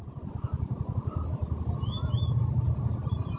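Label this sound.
outdoor ambience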